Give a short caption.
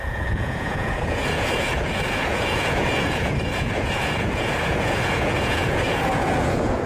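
LNER express passenger train passing over the crossing at speed.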